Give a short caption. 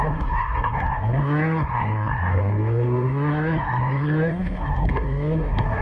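Supercharged Mk1 Mazda MX-5's four-cylinder engine revving up and down over and over as the car drifts, repeatedly held at the top of its revs. Tyres squeal and skid underneath. Heard from inside the cabin.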